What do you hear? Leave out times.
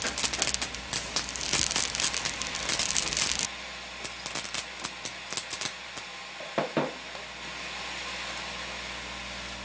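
Television set blowing out in a cloud of smoke.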